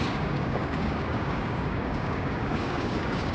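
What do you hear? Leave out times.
Freight train cars (boxcars, a tank car and a covered hopper) rolling past: a steady rumble of steel wheels on rail, with scattered short clicks.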